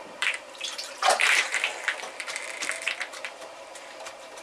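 Water poured from a plastic bucket splashing onto a wicking mat, soaking it to start its capillary action. It comes in uneven gushes, loudest about one and a half seconds in, then softer splashing.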